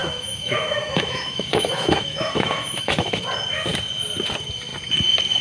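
Footsteps on a path at night: irregular scuffs and knocks underfoot. Behind them runs a steady high-pitched insect trill.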